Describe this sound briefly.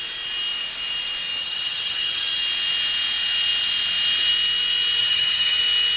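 Ninco NincoAir 180 Alu G coaxial RC helicopter in flight.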